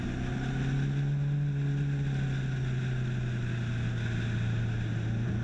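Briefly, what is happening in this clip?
Suzuki GSX1250FA's inline-four engine running under wind rush, its pitch rising and falling with the throttle.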